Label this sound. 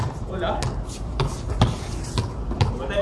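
basketball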